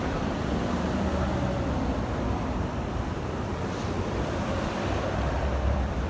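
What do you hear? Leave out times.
Street traffic: cars driving past on a wet road, a steady rushing noise with a low rumble, likely with some wind on the phone's microphone.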